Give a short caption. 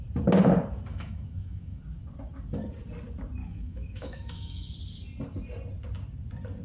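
Scattered knocks and clatter of tools and clay-wet hands on a potter's wheel head and plastic splash pan during clean-up.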